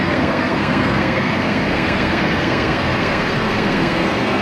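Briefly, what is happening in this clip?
Airbus A320's jet engines running at idle: a loud, steady rush with a faint high whine laid over it.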